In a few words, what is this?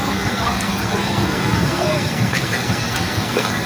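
vehicle engine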